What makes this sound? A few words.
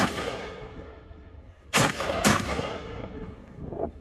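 rifle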